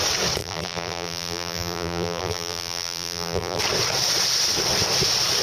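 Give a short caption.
Strong wind buffeting the microphone in gusts, over the rush and splash of choppy sea water.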